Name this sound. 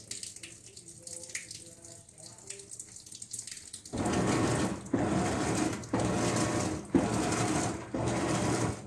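washing machine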